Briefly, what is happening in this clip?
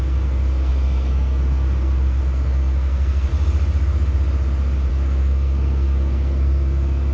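A car driving at steady speed: a constant low engine and road drone with no marked revving.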